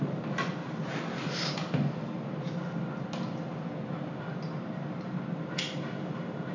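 Cigarette lighter clicking: about six sharp clicks spread over several seconds, the loudest near the end, over a steady low hum.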